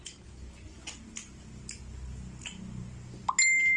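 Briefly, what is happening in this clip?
Close-up chewing of pomelo segments: many small, sharp mouth clicks.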